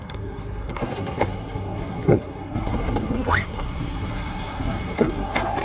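Plastic packaging rustling and clicking as a fishing-lure packet and a line pack are opened and handled, over a steady low hum. A short rising squeak comes about three seconds in, and a steady high tone starts about five seconds in and carries on.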